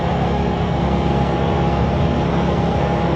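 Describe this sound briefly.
Vermeer S725TX mini skid steer's engine running steadily at constant speed, with no change in pitch.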